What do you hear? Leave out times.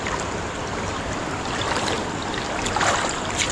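Fast-flowing floodwater of a swollen stream rushing steadily.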